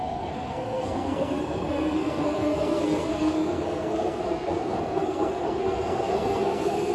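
Keihan 7200 series electric train accelerating out of an underground station: the Toyo Denki GTO VVVF inverter and traction motors give several whining tones that rise slowly in pitch, over rumble and wheel clatter from the passing cars.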